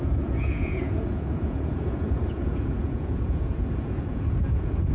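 A steady low outdoor rumble of wind and sea by the rocks, with a few stronger low thumps near the end. About half a second in, one short, high-pitched bird call sounds.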